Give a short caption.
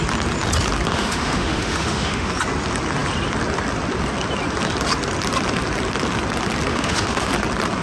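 Steady rain falling, an even hiss dotted with many small drop ticks.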